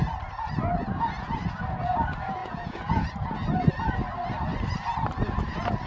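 A large flock of snow geese calling overhead: a constant din of many overlapping short, high honks, over a low rumble of wind on the microphone. A single sharp knock a little past three and a half seconds in.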